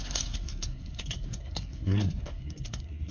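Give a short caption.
Chewing a frozen pizza bread, with its plastic wrapper and plastic gloves crinkling in many small clicks, over a steady low hum.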